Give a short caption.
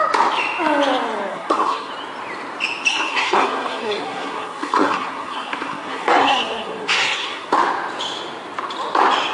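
Tennis rally on a hard court.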